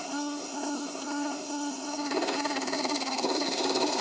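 Small salvaged dot-matrix-printer motor driving a 3D-printed lathe, running with a steady hum. A little over two seconds in, the filed silver-steel cutting tool bites into the spinning PLA pulley and a louder, fast-pulsing scraping joins the hum as the cut begins.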